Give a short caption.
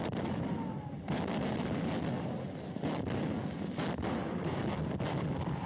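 Artillery barrage: shell bursts and gunfire running together into a dense, continuous din with sharp cracks throughout.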